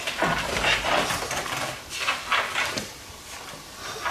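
A string of wooden knocks and scrapes as a 2x lumber roof truss is tilted upright by hand.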